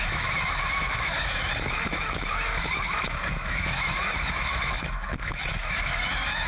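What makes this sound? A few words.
RC truck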